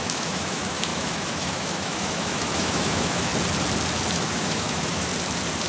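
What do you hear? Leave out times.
Gentle rain falling steadily: an even, high hiss flecked with the ticks of single drops.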